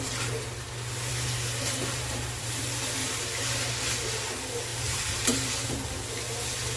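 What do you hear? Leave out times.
Noodles and vegetables stir-frying in a stainless steel kadai: a steady sizzle, with a steel spatula scraping and knocking against the pan now and then.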